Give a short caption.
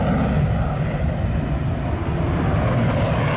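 Fighter jet taking off and climbing away at takeoff power: loud, steady jet noise with slowly sweeping tones as the aircraft moves away.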